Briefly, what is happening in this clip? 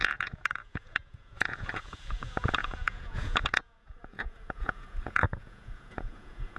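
Indistinct chatter of nearby shoppers.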